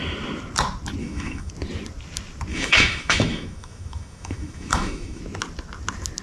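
Steel spiral-lock wrist pin retainer being worked into the groove of a piston's pin bore with a small screwdriver: light metallic scraping and ticking, with three sharper clicks spaced about two seconds apart.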